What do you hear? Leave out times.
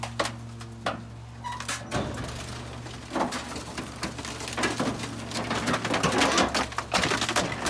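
Rear-loader garbage truck's hydraulic packer blade sweeping through the hopper, crushing bulky waste with a run of cracks and splintering snaps over the steady hum of the engine.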